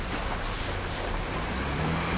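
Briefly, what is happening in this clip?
An SUV fording a shallow river: steady engine rumble with water rushing and splashing around the wheels, and wind buffeting the microphone.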